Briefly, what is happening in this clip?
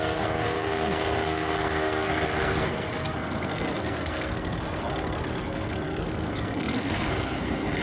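Paramotor engine and propeller running with a steady drone.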